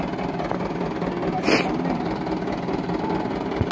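Dump truck engine running steadily, with a short hiss about halfway through. Just before the end a sudden, much louder rush of noise starts.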